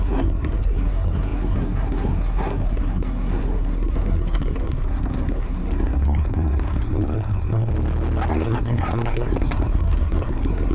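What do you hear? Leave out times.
GAZ-67 jeep's engine running loudly while driving, heard from inside the cab, its pitch rising and falling with the throttle.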